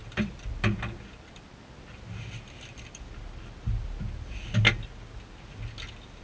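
Scattered clicks and knocks of hands handling the seat and gear in a Bell 206A helicopter cabin, with the engine not running; the loudest knock comes about four and a half seconds in.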